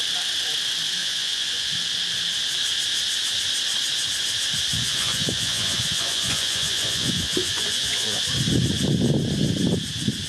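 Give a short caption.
Steady insect chorus, a faint constant high-pitched drone that holds level throughout.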